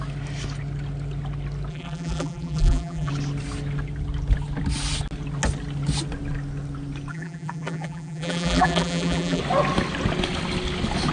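Canoe on the river: a steady low hum with a few sharp knocks. About two-thirds of the way through the sound changes suddenly to a fuller rush of water and wind noise.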